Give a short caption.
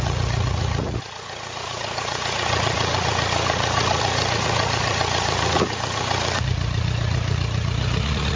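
A de Havilland Tiger Moth's four-cylinder Gipsy Major engine idling steadily with the propeller turning.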